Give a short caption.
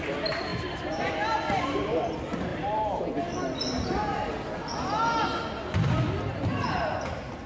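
A basketball bouncing on a hardwood gym floor during play, under indistinct chatter from spectators and players that echoes through the large hall.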